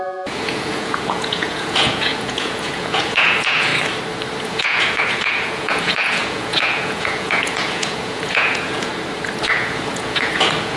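Maine Coon cat biting and swatting at a feather wand toy: irregular sharp clicks and soft rustles, about one or two a second, over a faint steady hum.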